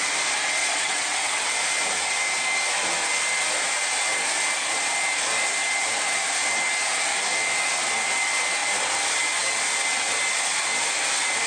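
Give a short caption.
Hand-held hair dryer running steadily.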